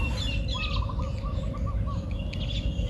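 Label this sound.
bird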